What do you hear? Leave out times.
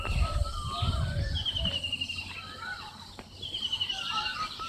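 Birds calling over and over.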